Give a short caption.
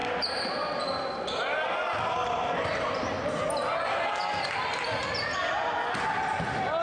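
Volleyball rally in a gymnasium: players and onlookers shouting and calling over one another, echoing in the hall, with sharp hits of the ball and several short, high sneaker squeaks on the hardwood court.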